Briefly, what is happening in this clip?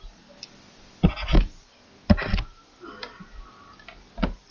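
A tablet pen working on a computer screen.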